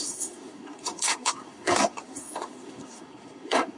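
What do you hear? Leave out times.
Hands unsealing and opening a small cardboard trading-card box: the paper band torn off, the lid and contents sliding out. A string of sharp clicks, taps and short scrapes.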